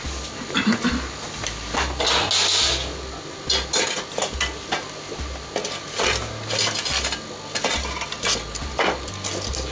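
Steel frying pan clanking and scraping as it is set down on the metal grate of a wood-fired stove, loudest about one and a half to two and a half seconds in. Sharp clicks and pops from the burning firewood continue throughout.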